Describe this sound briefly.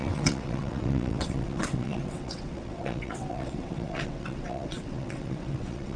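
Close-miked chewing of french fries, with many short wet mouth clicks and smacks. A low steady hum sits underneath.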